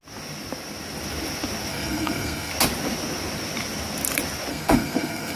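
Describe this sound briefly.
Five sharp chopping strikes of a blade into wood, unevenly spaced, over a steady high insect drone.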